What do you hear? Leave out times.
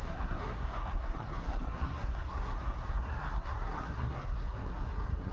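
Car driving at speed: steady, loud road and wind noise with a deep rumble.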